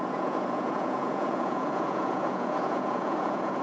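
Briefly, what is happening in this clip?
Steady cabin noise inside a Boeing 767-300 airliner in flight: an even drone of the engines and rushing air, with a steady tone near 1 kHz running through it.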